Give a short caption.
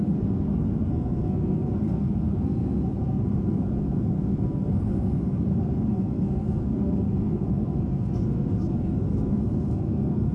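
Steady low roar inside the cabin of a Boeing 777-300ER airliner: engine and airflow noise, with a faint steady hum above it.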